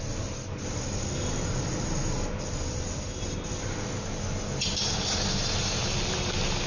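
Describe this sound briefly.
Hand stirring gram-flour batter in a steel bowl, faint over a steady low hum.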